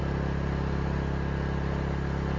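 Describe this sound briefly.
Large circular table saw running steadily, its drive unit giving a constant engine-like hum with the blade spinning.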